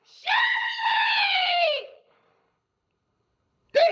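A man's long, high-pitched excited scream, held for nearly two seconds and falling in pitch as it trails off.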